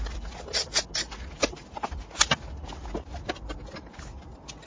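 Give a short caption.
Scattered clicks, taps and scrapes of metal parts being handled as a power amplifier's sheet-metal chassis is taken apart.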